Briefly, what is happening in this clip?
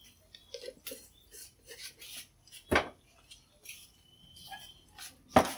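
Kitchenware being handled: a metal spoon clinking against a bowl and a wooden cutting board knocked about on a table.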